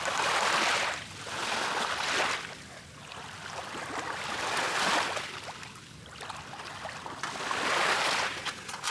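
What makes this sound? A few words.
waves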